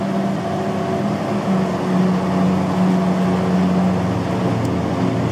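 A classic 1960s Chevrolet sedan's engine running with a steady low hum.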